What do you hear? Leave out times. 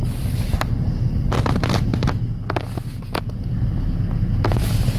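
Car interior in slow traffic: a steady low hum from the engine and road. Over it come irregular sharp clicks and crackles.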